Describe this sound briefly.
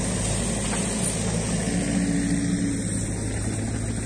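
Mini excavator's diesel engine running steadily under working load while the hydraulics lift, swing and lower the bucket.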